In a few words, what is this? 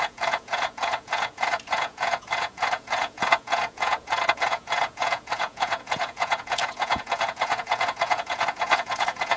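clock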